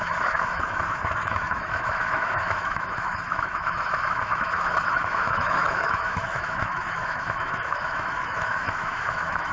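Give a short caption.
Märklin H0 model train running along metal track: a steady rolling hum with frequent small clicks.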